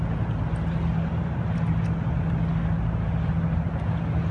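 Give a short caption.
Motorboat engine running steadily on the water, a low even hum.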